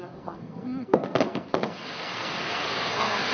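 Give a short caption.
Aerial fireworks display: an irregular run of shell bursts and bangs, several close together at times.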